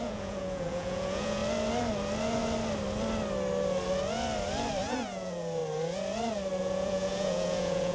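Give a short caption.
Onboard sound of an X210 FPV racing quadcopter's four T-Motor F40 V2 2300KV brushless motors spinning DAL Cyclone propellers: a loud whine whose pitch rises and falls constantly with the throttle as it flies.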